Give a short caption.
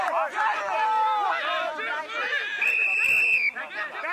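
Rugby players and sideline spectators shouting over one another.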